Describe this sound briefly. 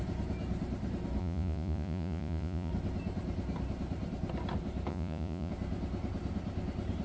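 Yamaha Ray ZR scooter's single-cylinder engine running steadily with its CVT cover off, belt and variator exposed.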